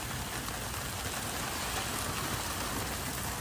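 Heavy rain pouring down steadily, a constant even hiss of drops hitting the ground.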